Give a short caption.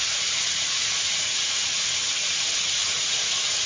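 Water spraying steadily into a sailboat's bilge, a constant hiss, filling it to test the new float switch and bilge pump.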